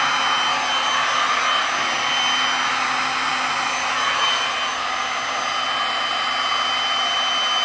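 Heat gun running steadily: a constant rush of blown air with a thin high whine over it.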